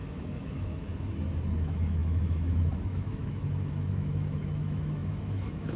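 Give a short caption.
Class 323 electric multiple unit heard from inside the passenger saloon while under way: a steady rumble of wheels on track, with a low drone from the traction equipment that climbs in pitch in steps as the train gathers speed.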